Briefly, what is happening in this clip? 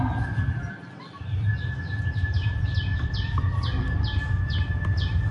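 Outdoor animal calls.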